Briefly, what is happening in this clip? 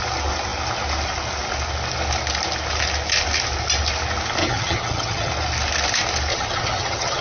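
Boiling vegetable broth hissing steadily in a pot while dry instant noodle blocks are crumbled into it, with scattered sharp crackles and taps.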